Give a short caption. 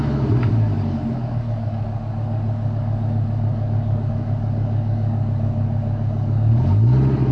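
1998 Volvo S70 T5's turbocharged inline five-cylinder engine, heard at the tailpipe through a 3-inch downpipe and straight pipe into the stock exhaust.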